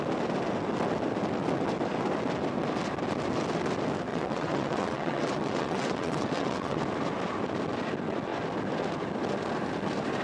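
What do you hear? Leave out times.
ER2T electric multiple unit running at speed: a steady, loud rush of running noise from the moving train.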